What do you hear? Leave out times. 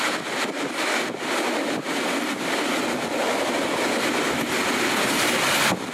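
Northern Explorer passenger train running along the line, heard from its open-air viewing carriage. There is a steady rush of wheels on the rails and wind, with frequent short clicks from the track.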